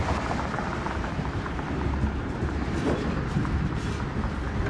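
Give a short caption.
Freight train's tank cars rolling past at close range: a steady rumble of steel wheels on rail with clicking over the rail joints.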